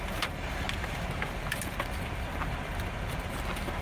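Clear plastic clamshell pastry box clicking and crinkling as it is handled close to the microphone, with scattered sharp clicks, over a steady low rumble of the car.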